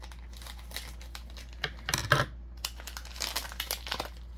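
Clear plastic wrapping crinkling as it is handled and pulled open, in irregular crackles starting about halfway through, loudest around two seconds in.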